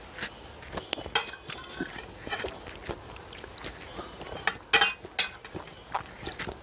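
Metal fork clinking and scraping on ceramic plates as the last scraps of food are gathered, with close-up eating sounds; the sharpest clinks come about five seconds in.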